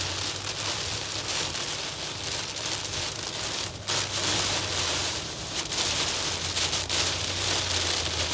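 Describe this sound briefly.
Heavy rain pelting a car's windshield and roof, heard from inside the moving vehicle, with the low, steady hum of the vehicle underneath.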